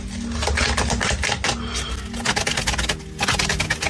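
Tarot cards being handled: quick clusters of small dry clicks and taps, like typing.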